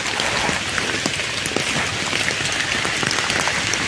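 Light rain falling in a forest: a steady hiss with scattered individual drops ticking sharply close by.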